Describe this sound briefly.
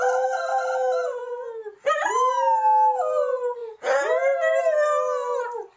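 Small terrier-type dog howling along with people howling.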